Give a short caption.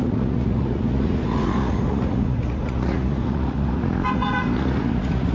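Motorcycle engine running steadily while riding in traffic.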